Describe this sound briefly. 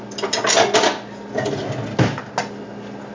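Plastic bag of egg noodles being handled, crinkling in a run of irregular sharp crackles and clicks, over a steady low hum.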